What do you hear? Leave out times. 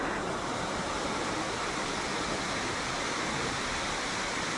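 Ornamental fountain's tall water jets falling back into the basin: a steady, even rush of splashing water.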